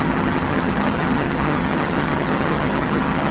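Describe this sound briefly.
Steady in-flight aircraft noise: jet engine and airflow drone with a faint steady hum.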